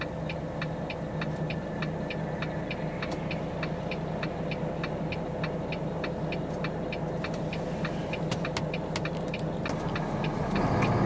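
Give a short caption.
Volvo FH truck's six-cylinder diesel engine, heard from inside the cab, idling with a regular ticking.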